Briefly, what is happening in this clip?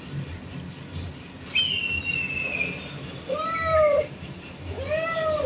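Young tabby cat meowing over and over: about eight short, high-pitched, arching meows.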